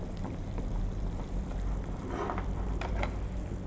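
Clear beef broth simmering in a pot as a ladle stirs the meat in, with a few light knocks and scrapes of the ladle in the second half.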